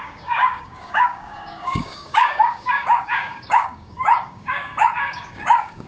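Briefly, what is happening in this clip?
A dog barking over and over, short high-pitched barks coming in quick runs with brief pauses between.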